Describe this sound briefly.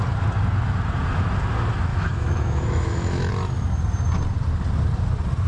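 Auto-rickshaw (tuk-tuk) engine running while under way in traffic, heard from inside the open cab. It is a loud, steady low drone whose pitch rises and falls as the throttle is opened and eased.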